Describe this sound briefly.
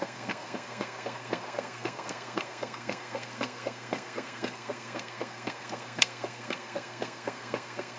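Vintage KitchenAid direct-drive top-load washer agitating a load in water.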